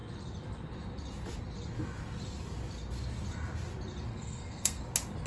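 Steady low background hum, then a quick run of six sharp clicks about four and a half seconds in, roughly three a second.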